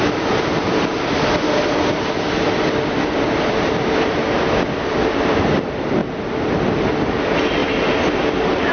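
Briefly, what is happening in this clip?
Deutsche Bahn ICE high-speed train rolling slowly past along a platform.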